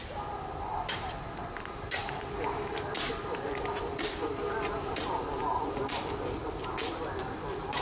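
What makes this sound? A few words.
click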